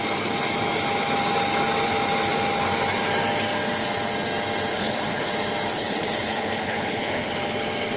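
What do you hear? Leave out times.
Aircraft vertical gyro switched on.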